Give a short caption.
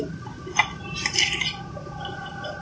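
A metal spoon clinking and scraping against a metal pan of hot frying oil.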